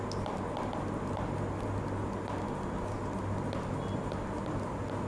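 Pen tip tapping and clicking against a tablet screen during handwriting: about ten sharp, irregular ticks, over a steady low electrical hum.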